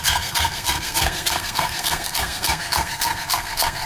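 Chef's knife chopping fresh parsley on a wooden chopping board: quick, even knocks of the blade on the board, about four a second, stopping near the end.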